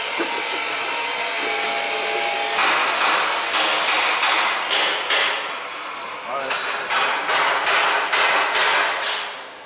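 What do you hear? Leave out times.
Steel wire being hand-fed into a chain link fence machine's feed guides and mold: long stretches of steady metallic scraping, broken by irregular clanks and rattles.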